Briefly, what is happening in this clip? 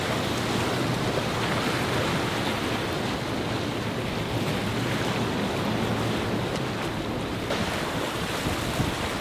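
Choppy inlet water and surf rushing steadily as a motor yacht pushes through the waves, with wind buffeting the microphone.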